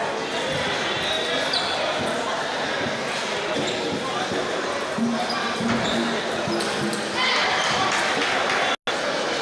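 Table tennis ball clicking off bats and the table during rallies, over steady crowd chatter in a large hall. The audio cuts out for an instant near the end.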